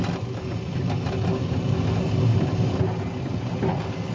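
A small one-foot gauge steam locomotive moving slowly under steam, a steady hiss of steam over a low rumble with a few light clicks.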